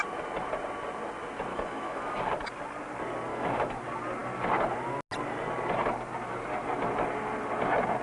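Drive motors of Theseus, Shannon's relay-controlled maze mouse, whining in short spurts that rise and fall in pitch as they move the electromagnet carriage under the maze floor. Over them runs a steady low hum, with scattered clicks from the telephone-relay circuit.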